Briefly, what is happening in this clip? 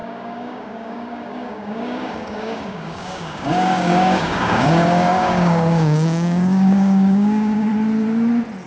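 Two rally cars, one after the other, approaching and passing at full throttle on a snowy stage. Each engine note builds to a loud pass, its pitch climbing and dropping several times, and each cuts off abruptly.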